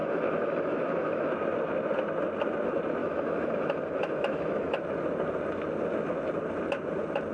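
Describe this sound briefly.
Car heard from underneath: steady road and wind rush while it rolls along the track.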